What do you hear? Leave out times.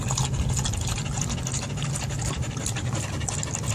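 Border collie lapping water from a ceramic bowl: a steady run of quick wet laps and splashes of the tongue.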